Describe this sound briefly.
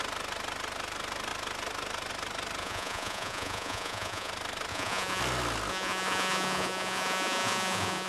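Mitsubishi 4M40 2.8-litre four-cylinder turbodiesel idling with a steady diesel knock.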